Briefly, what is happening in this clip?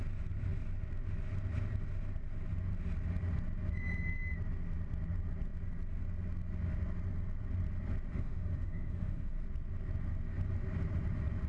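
Car driving at a steady pace, heard from a camera mounted on its bonnet: a steady low rumble of wind and road noise with the engine's drone underneath.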